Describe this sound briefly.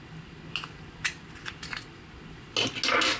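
Small metal spatula scraping and crumbling pressed eyeshadow out of its plastic compact: irregular runs of short scratchy clicks and crunches, busiest in a few bursts.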